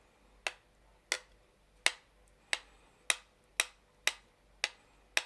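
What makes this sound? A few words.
spoon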